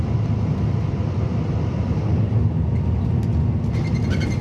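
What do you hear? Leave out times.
Volvo B9TL double-decker bus on the move, heard from inside the passenger saloon: a steady low drone from its six-cylinder diesel engine and running gear.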